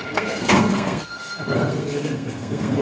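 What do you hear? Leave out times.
Several people talking over one another in the background.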